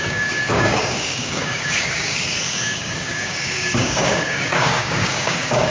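A pack of small radio-controlled saloon cars racing on carpet: a steady hiss and whine of motors and tyres, with sharp knocks about half a second in and several more in the second half as the cars hit the barriers and each other.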